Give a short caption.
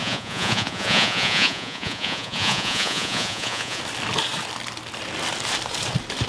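Dry leaves and debris crackling and crinkling under a person crawling through a narrow crawl-space opening, with clothing scraping against the edges.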